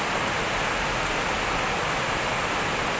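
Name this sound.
river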